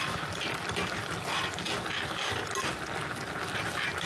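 Metal spoon stirring stew in an aluminium pot, scraping and clinking against the pot at irregular moments over a light hiss.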